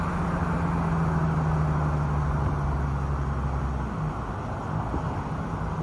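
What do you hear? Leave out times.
BMW E92 M3 Competition's 4.0-litre V8 and exhaust running at a steady cruise under road and wind noise.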